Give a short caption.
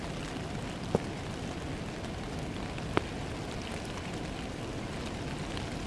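Steady rain against a window, with a wood fire crackling: sharp pops come at irregular intervals over the even patter.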